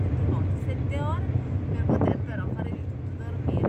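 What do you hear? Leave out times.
Steady low drone of a ferry's engines running under a woman talking in Italian.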